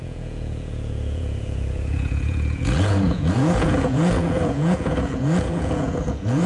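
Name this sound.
car exhaust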